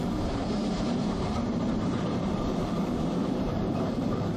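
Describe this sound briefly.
Electric street tram running along its rails: a steady loud rumble with a low hum running through it.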